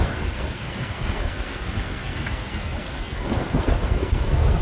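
Wind buffeting the microphone: a gusty low rumble that rises and falls, easing in the middle and growing louder again near the end.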